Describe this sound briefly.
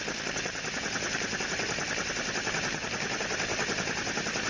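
Helicopter in flight, its rotor and engine running steadily, heard close up from a camera mounted on the outside of the aircraft.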